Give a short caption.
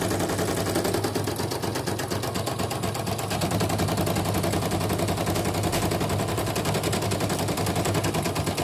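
CNY portable computerized embroidery machine stitching a design in its hoop.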